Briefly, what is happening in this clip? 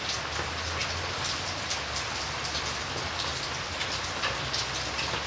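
Steady rain, an even hiss with many individual drops ticking sharply on a hard surface, over a low rumble that rises and falls.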